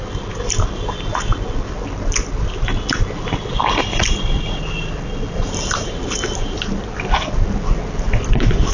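A person eating veg fried rice by hand and chewing, close to the microphone, with scattered small wet clicks and smacks. Two sharper clicks stand out near the end.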